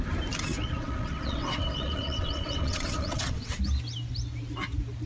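Birds chirping in short, high, rising notes over the low steady hum of an idling vehicle engine, with a few faint clicks.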